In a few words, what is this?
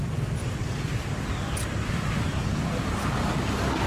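traffic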